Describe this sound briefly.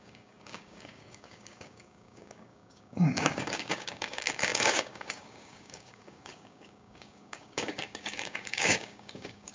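Small clear plastic parts bag of screws crinkling as it is handled, in several bursts.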